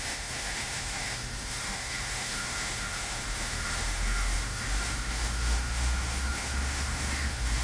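Electric shaver buzzing steadily as it is run over a closely shaved scalp to take the hair down to the skin. Its low hum grows stronger from about halfway through.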